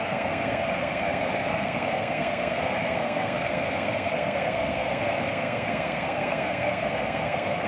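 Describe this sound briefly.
River whitewater rushing steadily over a standing wave, a constant unbroken rush of water.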